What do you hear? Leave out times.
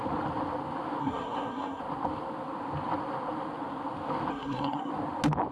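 Whitewater rapids rushing steadily around an open canoe as it runs them.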